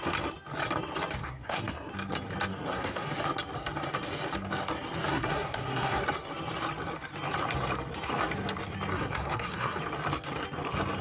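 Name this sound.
meat grinder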